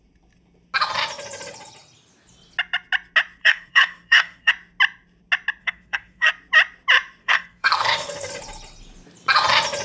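Wild turkey gobbler gobbling twice, a rattling call that fades out over a second or so, about half a second in and again near the end. Between the gobbles comes a long run of short, quick turkey yelps, several a second.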